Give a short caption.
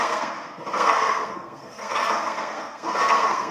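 Cable machine's pulley and weight stack working through glute kickback reps.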